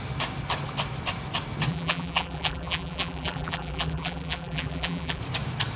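Kitchen knife rapidly chopping fresh ginger fine on a wooden cutting board, an even run of sharp taps about five a second.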